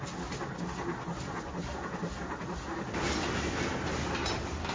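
750 kg air forging hammer and forge machinery running with a heavy, continuous rumbling clatter and scattered metallic clanks while a hot bearing ring blank is worked; the noise gets louder about three seconds in.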